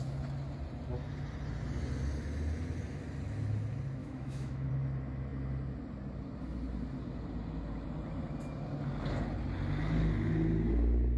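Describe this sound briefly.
Diesel trucks and a van driving out one after another at low speed, engines running at a steady low rumble.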